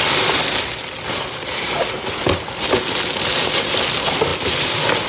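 Thin plastic carrier bag rustling and crinkling as it is handled and food is taken out of it, with two sharp clicks about halfway through.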